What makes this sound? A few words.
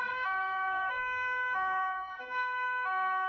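police siren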